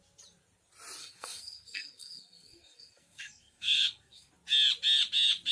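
Caged brinji kelabu (a bulbul) calling. A few soft chirps and a slurred, falling whistle come first, then loud, sharp, repeated notes in a quick run of four near the end.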